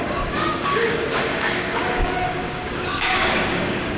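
Ice hockey arena sounds during live play: skating on the ice with faint distant shouts echoing in the rink. There is a low thump about two seconds in and a short scraping hiss a little after three seconds.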